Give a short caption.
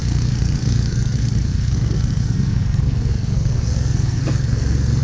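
Snowblower engine running steadily at working speed, a constant low drone.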